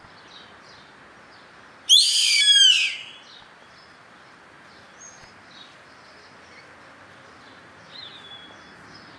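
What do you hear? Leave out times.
Yellow-headed caracara calling.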